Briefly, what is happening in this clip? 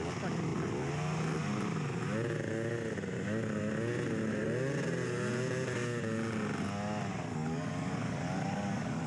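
Several dirt bike engines revving hard, their pitch rising and falling as they pull through deep mud.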